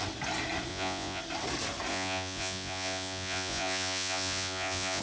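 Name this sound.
pig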